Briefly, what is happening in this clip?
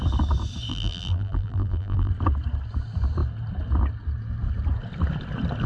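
A scuba diver breathing through a regulator underwater.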